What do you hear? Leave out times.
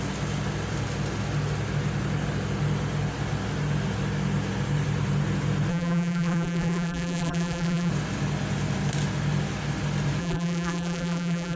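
Steady low droning hum.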